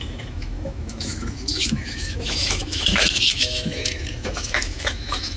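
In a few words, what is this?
paper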